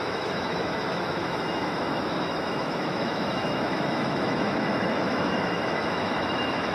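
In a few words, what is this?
jet airliner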